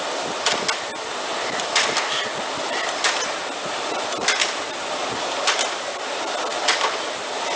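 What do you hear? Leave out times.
Indoor air rowing machine worked at a fast pace: the fan flywheel gives a steady whooshing rush.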